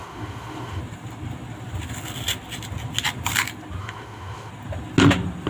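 Kitchen knife cutting through a peeled mango in short, scattered scraping strokes, with one sharp, louder knock near the end as pieces go onto the ceramic plate.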